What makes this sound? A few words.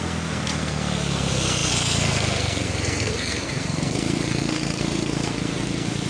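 motorcycle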